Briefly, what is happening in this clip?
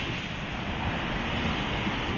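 Ocean surf breaking and washing over rocks below a cliff, a steady rushing roar with wind on the microphone.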